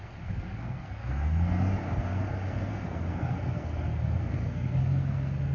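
Nissan four-wheel-drive engine revving up just over half a second in, then pulling steadily, with river water splashing around the vehicle as it moves through the crossing.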